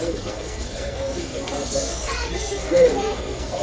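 Indistinct background chatter of people talking, children's voices among them, with one brief louder moment about three seconds in.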